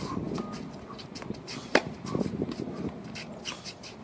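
Tennis racket striking the ball on forehand groundstrokes: two sharp pops about two seconds apart, with the player's movement on the hard court in between.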